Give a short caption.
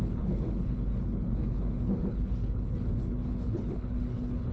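Passenger train running along the track, heard from inside the carriage: a steady low rumble with scattered light clicks and rattles.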